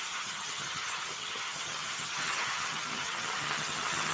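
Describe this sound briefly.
Skis sliding over packed snow.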